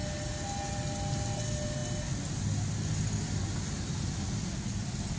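Steady engine noise of motorcycles and scooters crossing at a railway level crossing, a dense low rumble that swells a little past the middle. Two faint steady tones sound in the first two seconds and then stop.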